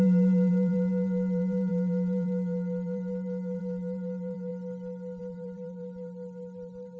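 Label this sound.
singing bowl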